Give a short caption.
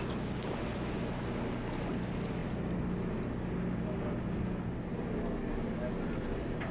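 Steady low hum of a party fishing boat's engine running, even throughout, with a few light clicks.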